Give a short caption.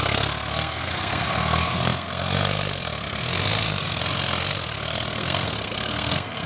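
Mahindra Arjun 555 tractor's diesel engine running hard under load in deep mud.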